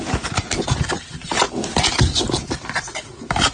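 Baseball trading cards being handled and sorted by hand: irregular light clicks and rustles as card stock slides and flicks against card stock.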